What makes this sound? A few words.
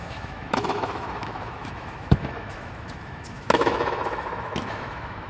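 tennis ball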